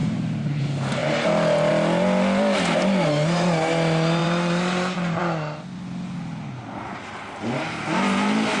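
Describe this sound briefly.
Lada rally cars driven flat out past the roadside, their engines revving up through the gears with short drops at each shift, over tyre noise on the loose surface.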